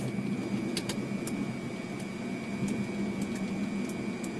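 Fokker 100 flight deck noise during the landing rollout: a steady low rumble of the engines and the wheels on the runway, with a thin steady high tone and a few light clicks.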